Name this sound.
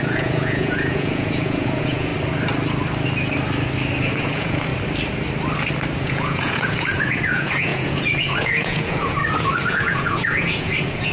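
bird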